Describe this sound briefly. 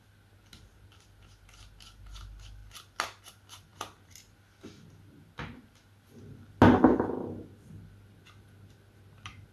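Small precision screwdriver working tiny screws out of a plastic computer mouse's inner frame.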